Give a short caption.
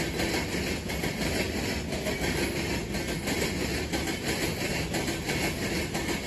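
Loaded covered hopper cars of a freight sand train rolling past close by, their steel wheels clattering and banging steadily over a railroad diamond crossing.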